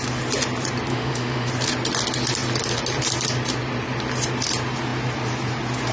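A foil trading-card pack wrapper being torn open and crinkled by hand, giving irregular crackles and clicks, over a steady low hum.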